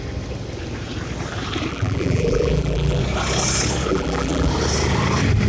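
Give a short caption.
Motorcycle engine running while riding, with a steady low rumble of engine and passing air.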